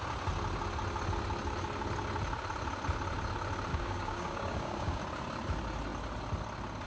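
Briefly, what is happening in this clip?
International CXT pickup's DT-466 inline-six diesel idling steadily.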